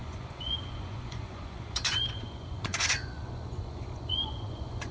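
An animal's short, high chirp, rising briefly, repeated about every one to two seconds over a faint low hum. A few sharp clicks about two and three seconds in are the loudest sounds, and a dull low thump comes near the end.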